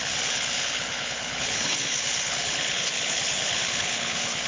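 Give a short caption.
John Deere 3520 compact tractor's diesel engine running steadily while the tractor, stuck in sand, works its front loader to get free.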